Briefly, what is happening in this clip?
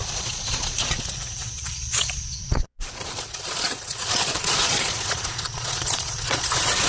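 Dry leaf litter crackling and rustling, with small snaps and clicks, as hands and a knife work through it to dig a red mushroom egg out of the forest floor.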